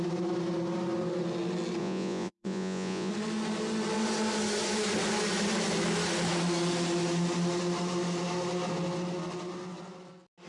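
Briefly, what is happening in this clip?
Racing car engine running at high revs, a loud steady drone with almost no change in pitch.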